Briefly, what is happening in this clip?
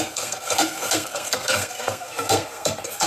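Wire balloon whisk beating a thin milk-and-cornstarch custard mixture in a stainless steel pot, the wires clinking and scraping against the pot's sides. A few separate clinks come first.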